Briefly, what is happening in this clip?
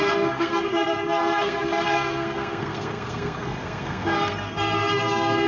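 Truck horns honking from a passing convoy.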